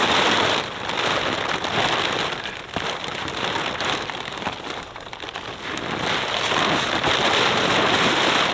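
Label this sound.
tent fabric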